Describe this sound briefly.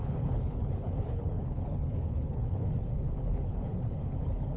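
Running sound of a JR Kyushu 817 series electric train heard from inside the car: a steady, loud rumble of wheels on rail with no rise or fall in pitch.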